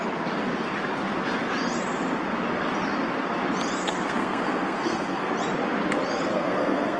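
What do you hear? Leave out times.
Steady hum of city traffic.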